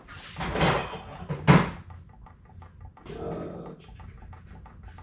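Metal tools and sockets clattering and rattling as someone rummages for a socket and extension, with one sharp clack a little under two seconds in.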